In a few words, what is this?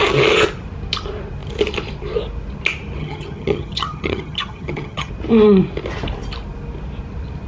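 chewing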